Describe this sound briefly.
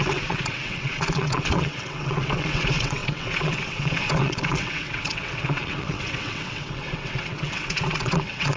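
Mountain bike riding along a dirt singletrack: steady wind rumble on the microphone with tyre noise on the dirt and frequent rattling clicks and knocks from the bike over bumps.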